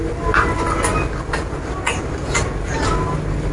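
Close-miked chewing with irregular wet lip smacks and mouth clicks from someone eating rice and raw leaves by hand; the sharpest clicks come right at the start and about half a second in.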